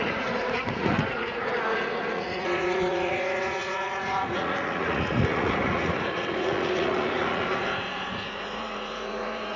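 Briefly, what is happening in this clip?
Small 850 cc race-car engines running at high revs as several Fiat 600-bodied cars lap the circuit. Their pitch slides up and down with gear changes and passes.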